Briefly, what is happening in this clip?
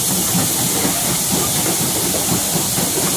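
Steam-hauled passenger train, ex-Norfolk and Western 475: a steady hiss over a low rumble.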